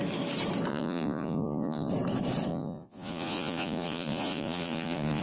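Dry, crumbly fishing bait rustling and crunching softly as it is handled by hand over a plastic tray, with a brief dropout in the sound about three seconds in.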